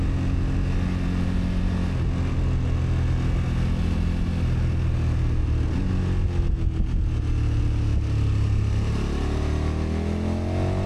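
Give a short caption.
KTM 1290 Super Adventure S V-twin engine running under way on the move, heard from the rider's seat.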